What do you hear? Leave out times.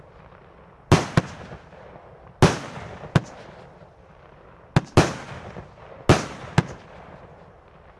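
Heron PSP 1-11 multi-shot fireworks cake firing shot after shot, comets launching and breaking into peonies.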